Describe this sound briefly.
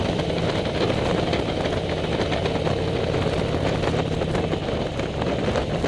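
Motorcycle riding at steady cruising speed: a steady engine drone with wind rushing past the windshield and microphone.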